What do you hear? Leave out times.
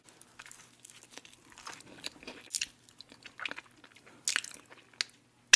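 Eating iced cinnamon rolls: bites into the soft, crisp-edged dough and chewing, with many quick, irregular mouth clicks and smacks.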